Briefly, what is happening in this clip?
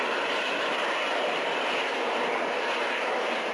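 Boeing 737-800 airliner taxiing past.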